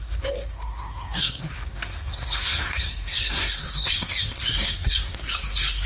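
Many short, high chirping calls overlapping one another, thickest from about two seconds in, with a single low thump about four and a half seconds in.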